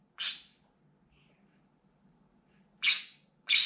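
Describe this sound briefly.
Green-cheeked conure screaming.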